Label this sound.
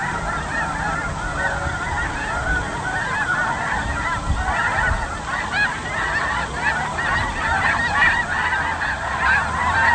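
goose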